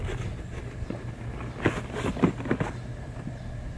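A cardboard cereal box and a sheet of paper rustling and scraping as the paper is pushed down into the bottom of the box, with a few short crinkles and taps about two seconds in.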